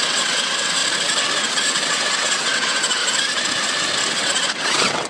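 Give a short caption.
Remote-control car's electric drive motor and gears whining as it drives on asphalt.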